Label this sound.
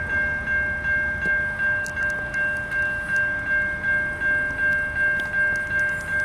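crossing bell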